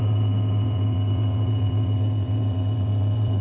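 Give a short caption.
Jet airliner cabin noise in cruise or descent.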